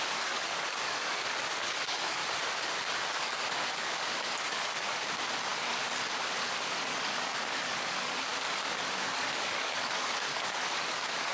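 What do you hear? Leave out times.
A soft, even hiss with a fine patter, like light rain falling, unchanging in level.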